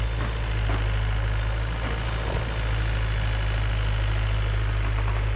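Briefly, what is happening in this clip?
Forestry harvester's diesel engine running steadily under load.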